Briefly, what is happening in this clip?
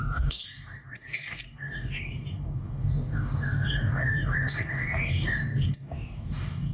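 A caged Fischer's lovebird calling.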